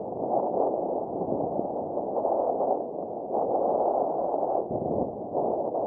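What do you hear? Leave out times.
Paragliding variometer sounding its tone in uneven spells, coming and going as it signals lift.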